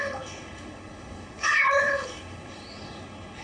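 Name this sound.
cat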